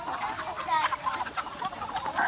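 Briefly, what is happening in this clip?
A flock of free-range hens clucking and calling as they feed at a trough.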